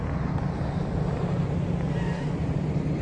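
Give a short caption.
A full-size cargo van driving slowly past, its engine giving a steady low hum, with wind buffeting the microphone.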